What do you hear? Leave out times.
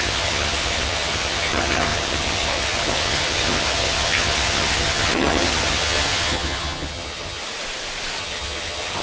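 Wind buffeting the microphone: a steady rushing hiss with low rumbling gusts.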